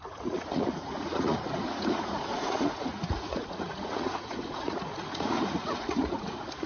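Two horses pawing the water of a shallow pond with their front hooves, making irregular splashing and sloshing that starts about half a second in.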